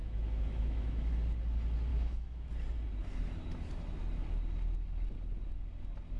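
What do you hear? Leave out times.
Scania OmniCity N230UD double-decker bus under way, its five-cylinder diesel engine and drivetrain giving a steady, deep rumble heard from inside on the upper deck.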